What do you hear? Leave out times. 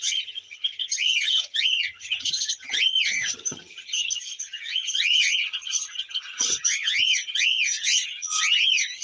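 A flock of small caged parrots (lovebirds, cockatiels and hagoromo budgerigars) chirping without a break: many short, high, arching chirps overlapping one another. Now and then there are knocks and rustles from handling at the cages.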